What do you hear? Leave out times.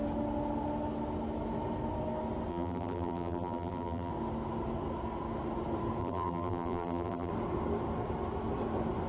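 Kawasaki C151 metro train running on the track, with the steady rumble of wheels on rail and the whine of its traction motors as several steady tones.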